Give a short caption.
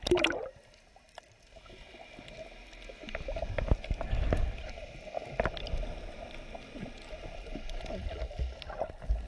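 Underwater sound picked up through a waterproof action-camera housing: muffled water rushing and gurgling over a steady hum, swelling and fading as the swimmer moves.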